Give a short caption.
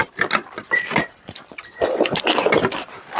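Close eating sounds of several people eating rice and chicken curry by hand: chewing and lip-smacking, with many small irregular clicks and wet squelches of fingers working food on the plates.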